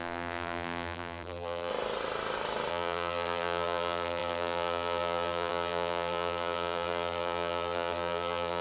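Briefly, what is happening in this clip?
A motor running steadily, with a couple of steady tones over a mechanical drone.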